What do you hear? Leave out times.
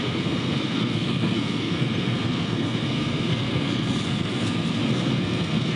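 Steady cabin roar inside a Boeing 777-200 on descent for landing: engine and airflow noise heard from a window seat, with a few faint steady tones in it.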